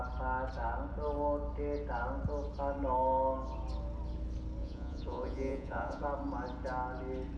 Soundscapes > Urban
Recording of a Buddhist monk speaking in Chiang Khong, Thailand. Calm voice, spiritual tone, with occasional background temple sounds.